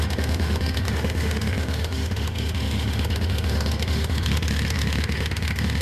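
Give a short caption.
Grey Ferguson tractor engine running steadily as the tractor is driven.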